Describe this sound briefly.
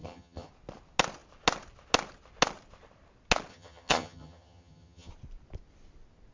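Springfield XD(M) pistol fired in a string of shots.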